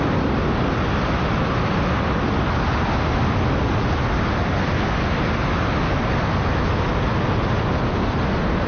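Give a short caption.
Formula Vee racing car's 1200cc Volkswagen air-cooled flat-four engine at full throttle, heard onboard under heavy wind rush.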